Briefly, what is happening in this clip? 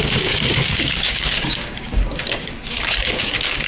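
Rapid plastic clicking and clattering of two Akedo battle controllers being button-mashed, the figures' arms punching back and forth.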